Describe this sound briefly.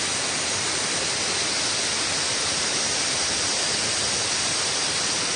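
Waterfall: the steady rush of water cascading down a rock face.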